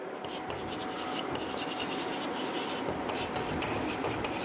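Chalk writing on a blackboard: a quick run of short scrapes and taps as words are written out.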